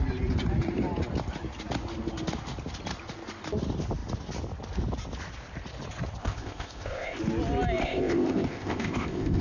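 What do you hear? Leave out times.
Thoroughbred horse cantering on an arena's sand surface: repeated thudding hoofbeats.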